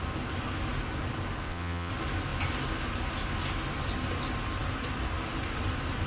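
Steady low hum and hiss of ventilation and machinery in a ship's galley, with a few faint clicks about two and a half and three and a half seconds in.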